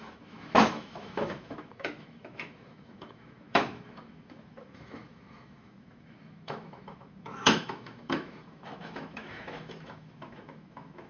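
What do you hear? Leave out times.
Irregular clicks, knocks and rattles from the plastic parts of a Xerox WorkCentre copier being handled and unfastened by hand.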